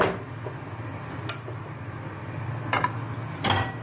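Metal pots clinking and knocking, about four separate hits, as diced potatoes and carrots are tipped from an enamel pot into a stainless steel pot and the pots are set down against each other.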